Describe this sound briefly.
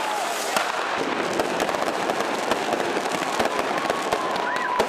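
Fireworks crackling and hissing densely, with sharp pops and bangs scattered throughout.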